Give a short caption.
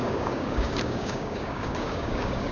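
Wind on the microphone and choppy sea water sloshing around a small boat.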